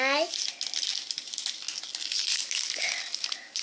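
Crinkling and rustling of plastic and foil candy-kit packets being handled, in a run of short irregular crackles. It opens with a brief rising child's vocal sound.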